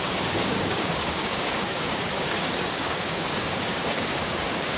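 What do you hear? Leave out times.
Steady rain falling: an even, unbroken hiss of drops.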